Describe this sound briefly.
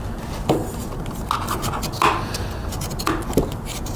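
A few separate light taps and knocks of hands pressing a paper box down onto a cardstock organizer base.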